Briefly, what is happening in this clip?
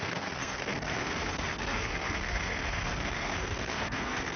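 High-pressure water jet from a hose washing down the steel bulkheads of a ship's cargo hold in a fresh-water rinse: a loud, steady hiss.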